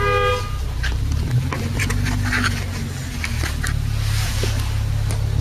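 A steady low hum with scattered light clicks and clinks of plates and serving utensils on a set table, and a brief two-note tone at the very start.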